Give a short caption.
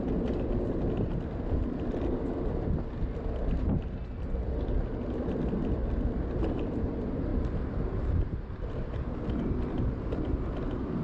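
Wind buffeting the microphone and road rumble from a moving Yimi S600 three-wheeled electric scooter, with a steady hum that comes and goes.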